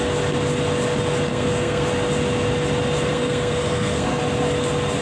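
Steady background hum with a constant mid-pitched tone and a soft hiss, like a fan or appliance running; there is a faint tap about half a second in.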